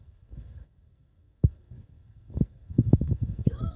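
Close, bumpy handling noise as a small dog plays right against the phone: a single sharp knock about one and a half seconds in, then a quick run of knocks and fur rubbing. Near the end the dog gives a short, high, rising whine.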